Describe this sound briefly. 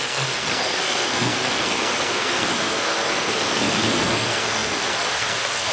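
Handheld angle grinder cutting into an electric iron's metal soleplate to widen the seat for a larger heating element.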